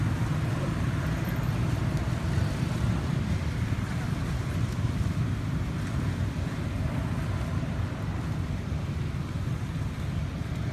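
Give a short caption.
Steady low rumbling background noise, even throughout, with no distinct calls or knocks standing out.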